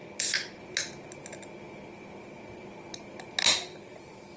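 A pull-tab on a can of sparkling water being worked open: a short crack-and-hiss about half a second in, a single click a moment later, and a louder sharp crack with a brief fizzing hiss near the end.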